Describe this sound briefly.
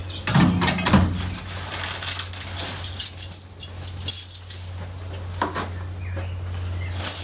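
Clinks and rattles of wire driving-range ball buckets being handled, and rustling as a golf glove is pulled on, over a steady low hum.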